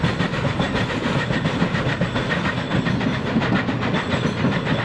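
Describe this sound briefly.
Union Pacific 3985, a 4-6-6-4 Challenger articulated steam locomotive, working hard as it accelerates, with fast, closely spaced exhaust beats.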